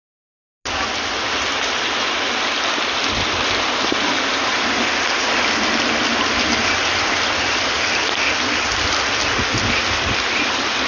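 Rain falling steadily onto standing floodwater and wet grass: a constant hiss that starts about a second in, with the occasional faint tick of a drop.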